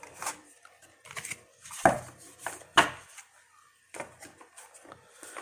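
A deck of fortune cards being handled: scattered soft taps and rustles of card stock, with the two sharpest taps about two and three seconds in.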